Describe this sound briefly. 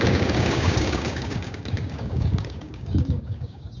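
A flock of pigeons taking off together from a release net.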